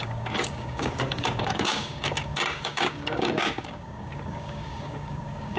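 Metal parts clinking and clattering in quick, irregular knocks as a brake master cylinder on a booster-delete plate is worked into place against the firewall. The knocks come thickly for about four seconds, pause, and start again near the end, over a low steady hum.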